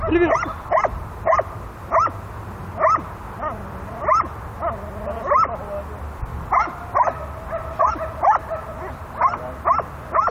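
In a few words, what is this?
dog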